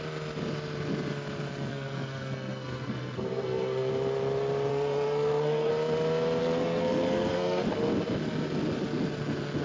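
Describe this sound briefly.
2016 Kawasaki ZX-10R's inline-four engine, heard from the rider's helmet.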